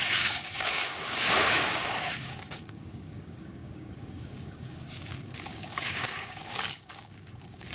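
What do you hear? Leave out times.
Hands crushing and crumbling sand-and-cement chunks in a bucket of water: a gritty crunching and crackling as the pieces break up and the grit falls into the water.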